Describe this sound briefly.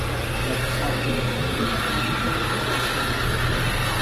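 City street ambience: a vehicle engine running steadily in traffic, with people's voices in the background.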